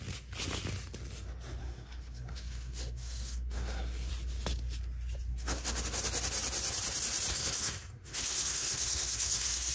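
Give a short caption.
Dried baking soda chunks being squeezed and crumbled between fingers over a metal mesh strainer: dry, crunchy crackling and powdery rubbing.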